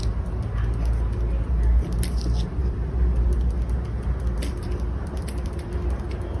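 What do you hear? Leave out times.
A pen writing on paper: soft scratches and small ticks as short strokes are made. Under it runs a steady low rumble, which the writer puts down to construction work outside.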